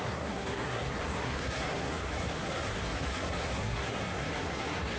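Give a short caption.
Ocean surf: small waves breaking over rocks and washing up a sand beach, a steady rushing hiss that swells as each wave breaks and ebbs between them.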